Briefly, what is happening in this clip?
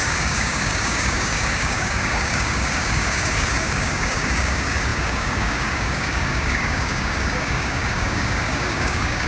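Steady, unchanging rushing hiss with a low rumble beneath it.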